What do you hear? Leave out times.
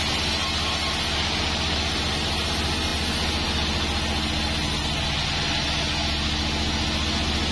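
Band sawmill running steadily while its blade saws a joar log lengthwise: a constant machine drone with the hiss of the cut over it.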